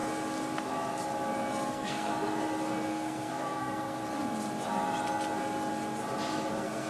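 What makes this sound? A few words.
choir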